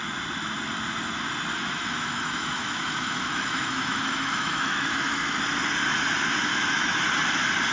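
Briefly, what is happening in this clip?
Eurocopter EC135 air-ambulance helicopter on the ground with its turbines spooling up and its main rotor turning. A steady turbine-and-rotor noise grows slowly louder, with whines climbing in pitch as the engines run up for take-off.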